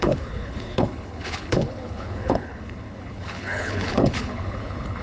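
Heavy knife chopping through fish on a wooden block: four sharp chops about three-quarters of a second apart, then one more about four seconds in. A crow caws briefly just before the last chop.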